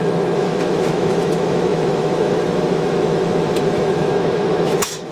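Steady mechanical hum. A sharp click about four and a half seconds in is followed by a brief drop in level.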